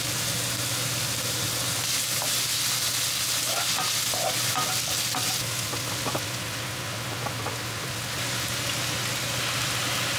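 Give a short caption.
Scallions, carrot and shiitake mushrooms stir-frying in olive oil in a stone-coated nonstick pan, stirred with a wooden spatula. It starts as scattered clicks and taps.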